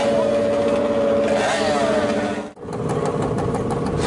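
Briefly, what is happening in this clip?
Volvo 122 wagon race car's engine idling steadily.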